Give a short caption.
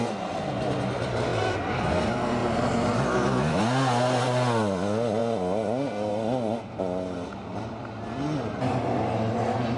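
Sidecar motocross outfits racing, their engines revving up and falling back again and again as they accelerate and shift gears. More than one engine is heard at once.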